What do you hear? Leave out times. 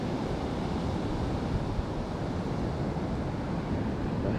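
Heavy surf from a rough sea washing onto the beach as a steady wash of noise, with wind on the microphone.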